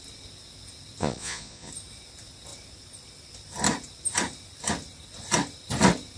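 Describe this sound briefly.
Light knocks and taps.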